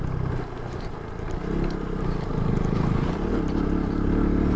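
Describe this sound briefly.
Motorcycle engine running steadily while riding.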